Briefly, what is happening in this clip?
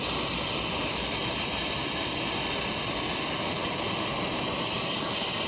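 Gas torch flame burning with a steady hiss while heating a copper pipe joint for soldering.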